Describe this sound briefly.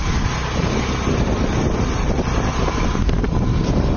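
Wind rushing over the microphone of a moving motorcycle, with the motorcycle's engine running underneath; a steady, loud rumble.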